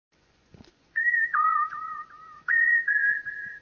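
Whistling: steady high notes start about a second in, often two pitches at once, in several held notes with short breaks, the last one a little lower and quieter.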